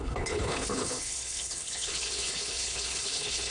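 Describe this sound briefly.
Kitchen tap running into a stainless steel pot of meat bones, with pots and dishes clattering.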